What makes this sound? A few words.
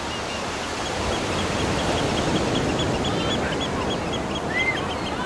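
surf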